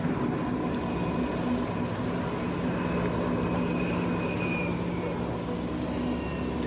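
Jet airliner engines running steadily: a broad rush with a few steady whining tones over it, one faint high tone dipping slightly about four and a half seconds in.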